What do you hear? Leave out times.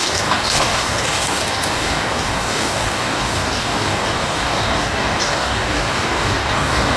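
Outdoor riverside ambience.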